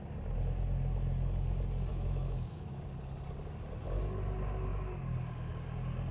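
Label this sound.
diesel locomotive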